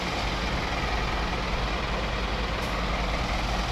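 Semi-truck diesel engine idling: a steady, even low hum.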